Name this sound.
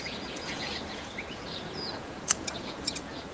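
birds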